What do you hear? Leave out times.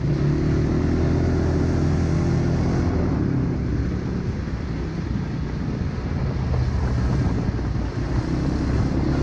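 Dirt bike engine running on a trail ride, its pitch rising and falling with the throttle.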